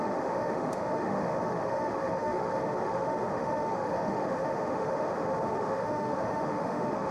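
TOS SN63B lathe running at a steady speed, its drive giving a steady whine with one strong tone over a mechanical hum.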